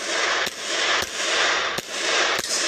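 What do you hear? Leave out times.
Airsoft Glock pistol with a laser trainer firing a long string of single shots.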